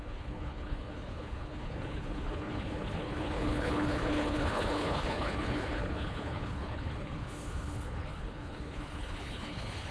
Gare Aéroport Charles De Gaulle 2 - TGV - destination Strasbourg
Train arrives at the Charles De Gaulle Airport train station... on the way to Strasbourg...
11 November, ~12:00